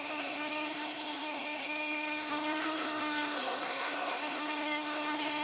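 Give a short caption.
Triton router running at full speed as it flattens a rough walnut slab on a sled jig, a loud, steady high whine.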